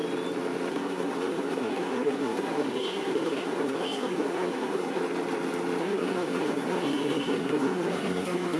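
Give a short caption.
Electric countertop blender (mixer-grinder) blending pomegranate seeds into juice.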